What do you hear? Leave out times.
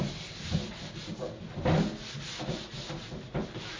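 A wooden cutting board being scrubbed in a stainless-steel kitchen sink: a run of rubbing strokes with occasional knocks against the sink.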